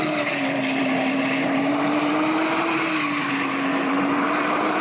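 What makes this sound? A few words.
car engine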